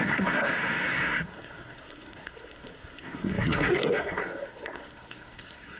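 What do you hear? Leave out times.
A diver breathing underwater.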